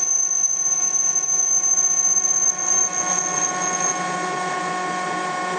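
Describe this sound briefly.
A Denford ORAC CNC lathe, with its spindle running, cuts a radius end on a 6082-T6 aluminium bar. The stepper motors driving the tool give a steady high whine of several tones, with some growling.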